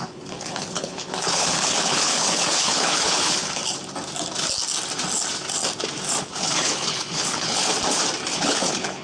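Foil potato chip bag crinkling and chips crunching, in uneven crackly bursts that start about a second in.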